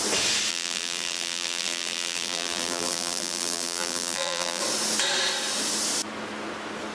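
A steady hiss with a faint low hum that cuts off suddenly about five and a half seconds in, with a few knocks shortly before it stops.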